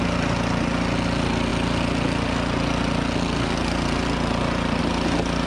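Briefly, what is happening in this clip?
Two-stage gas snowblower engine running steadily at working speed while the machine clears deep snow, with the auger churning and the chute throwing snow.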